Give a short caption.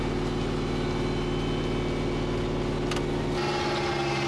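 Tractor's diesel engine running steadily, with a steady drone of machinery.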